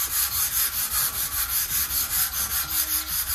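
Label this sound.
sanding block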